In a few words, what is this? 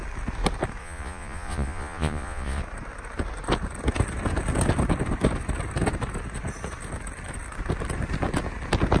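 wind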